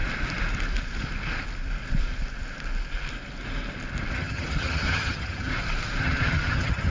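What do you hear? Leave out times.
Wind buffeting the microphone of a camera moving down a ski slope, over a steady hiss of sliding on snow. There are occasional thumps.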